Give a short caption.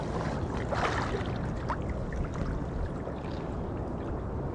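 Small sea waves lapping and sloshing steadily around a rubber inner-tube float, heard from a camera right at the water surface.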